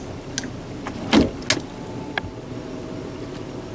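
A few light mechanical clicks and knocks from the 2017 Nissan Murano's console gear shifter being handled, the loudest about one and a half seconds in.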